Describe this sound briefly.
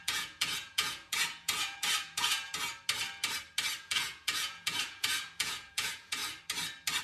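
Hand file rasping across the teeth of a Husqvarna 525RX brushcutter's steel grass blade held in a bench vise, sharpening its cutting edges.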